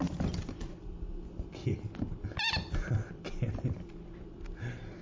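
The squeaker in a plush dog toy squeaking once, a single short squeak about halfway through, among light clicks and knocks on a hardwood floor.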